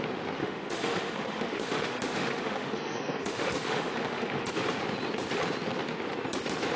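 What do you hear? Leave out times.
A dense, nearly continuous barrage of fireworks: many aerial shells and firecrackers bursting at once, so the bangs and crackles overlap with no pause.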